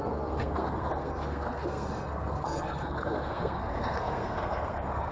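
Steady low rumble of wind buffeting the microphone, with a few faint scattered ticks.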